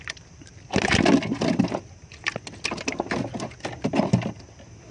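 A freshly caught fish thrashing in the water-filled hold of a wooden boat, splashing and knocking against the planks. A loud flurry comes about a second in, followed by scattered knocks and splashes.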